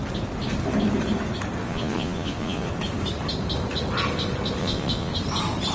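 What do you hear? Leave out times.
Steady patter of rain with small birds chirping throughout.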